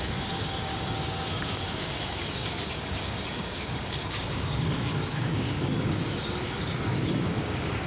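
Outdoor ambience: a steady hiss with a low rumble that swells about halfway through, and a few faint short chirps.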